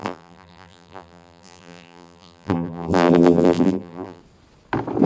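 A few quick knocks as potatoes are dropped into a bucket, then twice a heavy rattling rush of potatoes tumbling out of the bucket into a metal wheelbarrow tray, each pour lasting about a second, the second starting near the end.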